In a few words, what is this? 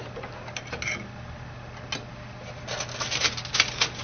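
CD player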